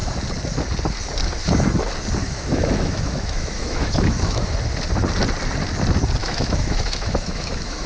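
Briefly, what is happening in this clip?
Heavy wind rushing over the microphone of a camera riding on a mountain bike descending a dirt trail at speed, with tyres on loose dirt and frequent short knocks and rattles from the bike over bumps.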